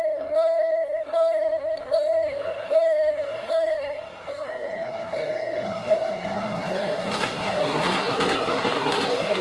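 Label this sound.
crossing bell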